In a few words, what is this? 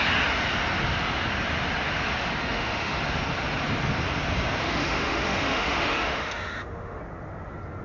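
jet airliner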